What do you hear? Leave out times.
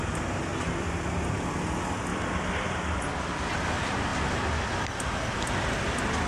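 Steady rumble of street traffic, with a few sharp clicks scattered through it.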